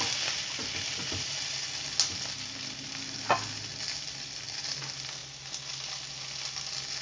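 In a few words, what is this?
frying food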